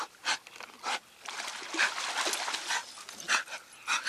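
A dog panting hard in short, uneven breaths.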